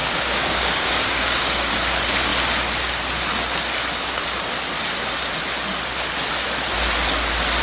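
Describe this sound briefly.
Fast-flowing creek rushing over rocks and through riffles: a steady, unbroken rush of water.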